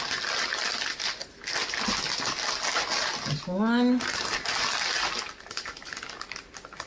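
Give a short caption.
Plastic zipper-top freezer bags crinkling and rustling as they are handled and pressed shut, with small clicks from the zipper seal.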